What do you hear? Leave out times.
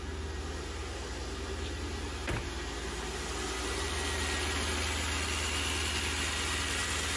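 Porsche Panamera Turbo's twin-turbo V8 idling steadily at about 1,000 rpm while warming up after a cold start.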